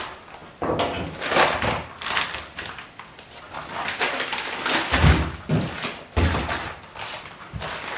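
Plastic vacuum bags rustling and crinkling as pieces of meat are cut out of them and handled. There are two dull thumps, about five and six and a half seconds in.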